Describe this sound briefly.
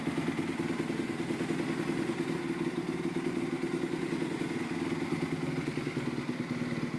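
A 2006 Honda CRF250R's single-cylinder four-stroke engine, bored out to 280cc, idling steadily with a fast, even exhaust pulse.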